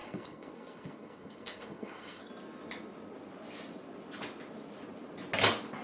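Light clicks and knocks about once a second, with one louder brief scrape near the end: handling noise from a live lobster being held over a metal stockpot.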